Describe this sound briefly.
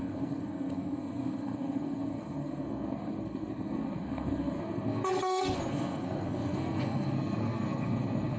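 Fire engine's diesel engine running and growing louder as it approaches and turns.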